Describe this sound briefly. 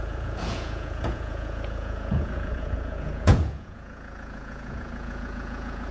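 SsangYong Actyon Sports diesel engine idling steadily.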